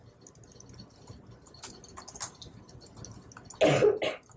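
Typing on a laptop keyboard: scattered light key clicks, with a brief louder noise about four seconds in.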